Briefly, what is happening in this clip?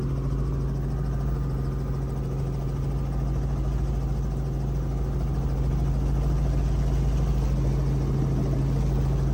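Helicopter engine and rotor running, heard inside the cabin: a loud, steady drone with one strong low tone and a pulsing rumble beneath it.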